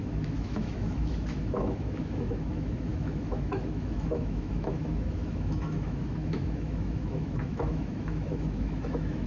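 Scattered light clicks and knocks of an HID headlight bulb and plastic headlight parts being handled and fitted into the back of an Audi Q5 headlight housing, over a steady low background hum.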